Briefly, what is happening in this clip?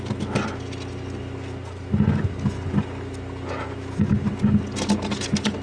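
Hands handling a flexible LED light strip, its white cable and a black ABS lamp core.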